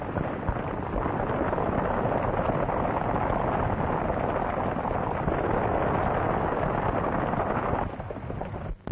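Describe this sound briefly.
Hoofbeats of a group of horses galloping, blurred into a continuous loud rumble.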